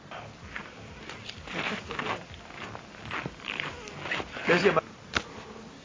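Soft, irregular rustling of clothing and handling, with a short laugh about four and a half seconds in and a single sharp click just after it.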